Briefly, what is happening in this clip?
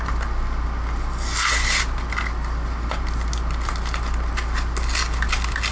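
Foil booster-pack wrapper of trading cards being torn open and crinkled.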